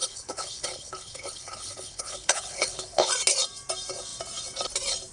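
Flat metal spatula scraping and clinking against a dry aluminium kadai, stirring whole spice seeds (panch phoron and cumin) that are being dry-roasted without oil. The scrapes come irregularly, with a few louder clinks.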